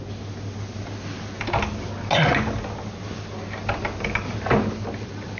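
A single loud cough about two seconds in, with a few fainter rubbing sounds from a felt eraser wiping a whiteboard.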